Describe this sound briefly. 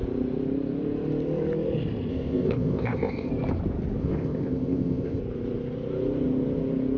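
Traffic and vehicle motor hum on a road, with several pitches gliding slowly up and down over a low rush of wind and road noise.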